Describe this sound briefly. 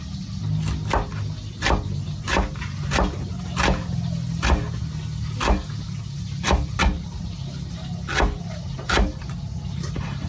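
Kitchen knife chopping banana blossom peelings into thin strips on a wooden chopping board.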